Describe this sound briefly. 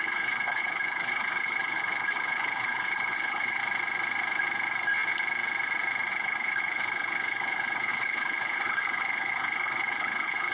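A vehicle's engine idling steadily while the vehicle stands still, heard from inside it, with a constant high-pitched whine and hiss over the engine sound.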